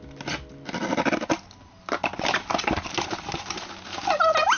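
A utility knife slicing through the packing tape on a cardboard shipping box in scraping strokes, with a sharp click about one and a half seconds in. The cardboard flaps then rustle and scrape as they are pulled open.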